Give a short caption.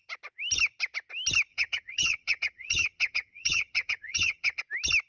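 Grey francolin calling.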